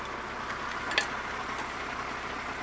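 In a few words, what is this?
chain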